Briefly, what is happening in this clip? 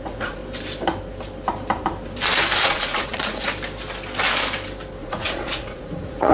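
Kitchen handling sounds: light taps and rustling as a sponge cake layer is pressed down on a foil-lined board.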